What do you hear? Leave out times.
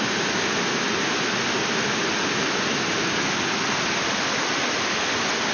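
Steady, even hiss of heavy rain.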